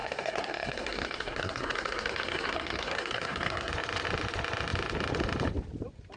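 1993 Aprilia RS50's 50cc two-stroke engine dropping in pitch as the bike slows and pulls up, then running steadily at idle. The engine stops suddenly near the end.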